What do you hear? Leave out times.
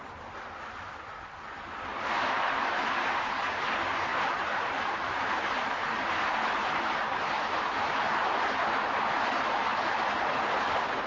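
A car driving at speed.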